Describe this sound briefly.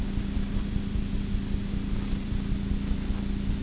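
Vehicle engine idling: a steady low hum with a fast, even pulse, under a steady hiss.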